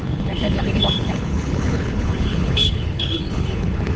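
Steady low rumble of a Tempo Traveller minibus's engine and the surrounding road traffic, heard from inside the cabin through an open door. A few brief high beeps sound over it.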